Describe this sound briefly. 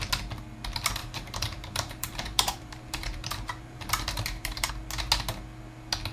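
Typing on a computer keyboard: quick runs of light keystrokes with a few brief pauses between them.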